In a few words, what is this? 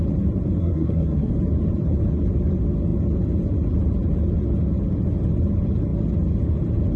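airplane cabin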